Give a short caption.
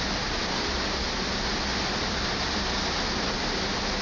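Steady rushing of wind and sea heard from a cruise ship's balcony, an even hiss with no breaks, over a low, unsteady rumble of wind buffeting the microphone.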